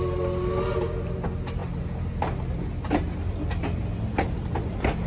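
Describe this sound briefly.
Passenger cars of a steam excursion train rolling past close by.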